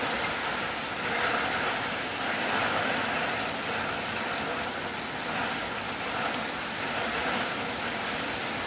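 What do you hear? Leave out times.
Heavy rain pouring steadily onto a wet road and ground.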